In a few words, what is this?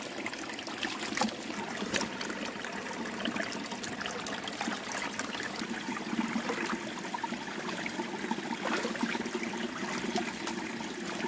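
water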